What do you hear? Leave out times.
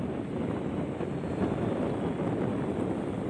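Wind buffeting the microphone in a steady rumble, over the wash of surf breaking on the beach.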